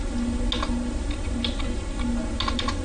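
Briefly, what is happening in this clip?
Computer keyboard being typed on: a handful of separate keystrokes at irregular intervals.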